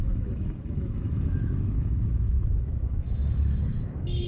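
Low, uneven rumble of a motorcycle ride: engine and wind buffeting the microphone on the moving bike. A short, high beep, like a vehicle horn, sounds near the end.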